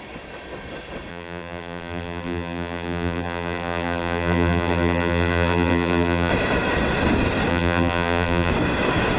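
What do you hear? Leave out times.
Freight locomotive air horn sounding a long blast, a short blast and another long blast as the coil train approaches.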